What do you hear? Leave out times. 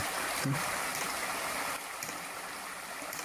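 Shallow river water running steadily over rocks.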